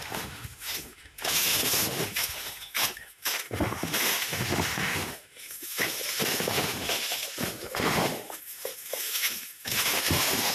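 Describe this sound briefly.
A person walking through a banana grove: footsteps and the rustle of leaves and undergrowth, in irregular bursts with short pauses.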